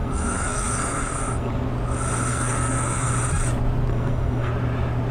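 Vaper pulling air through a rebuildable e-cigarette atomizer: a faint airy hiss drawn in three pulls of over a second each, stopping about three and a half seconds in.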